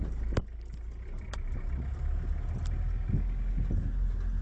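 Steady low rumble of a car driving, heard from inside the cabin. A sharp click about half a second in is followed by a brief drop in level, and two fainter clicks come later.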